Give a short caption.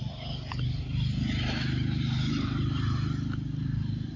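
A pig-tailed macaque biting and chewing at a snack held to its mouth, with scattered small clicks and crunches.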